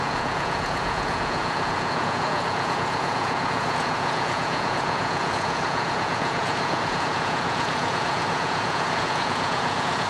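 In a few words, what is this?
fire truck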